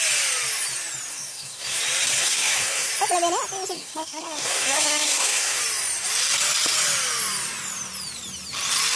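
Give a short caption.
Handheld electric drill running in repeated pulses.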